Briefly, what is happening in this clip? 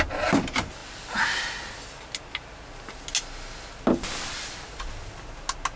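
Sleeping bag being pulled out of its nylon stuff sack and spread out by hand: irregular rustling of fabric with scattered clicks and knocks.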